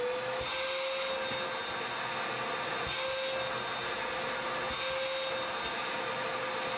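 Raven EOR001 100 W cordless stick vacuum running in turbo mode: its motor whine rises as it spins up and then holds steady. Three times, a louder rushing hiss of air comes as toilet paper is held over the open end of the tube.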